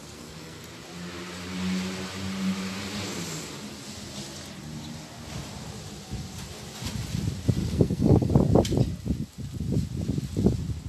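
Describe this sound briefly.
A motor vehicle engine running nearby.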